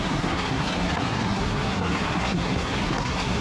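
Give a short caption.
Thin stream of cold mineral spring water pouring from a rock spout into a water-filled pot bath: a steady splashing with scattered small drips and plinks.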